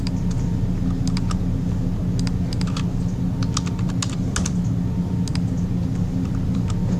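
Computer keyboard and mouse clicking irregularly during CAD drafting, over a steady low hum.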